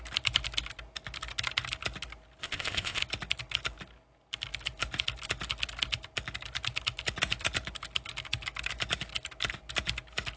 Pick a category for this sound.
Sound effects > Other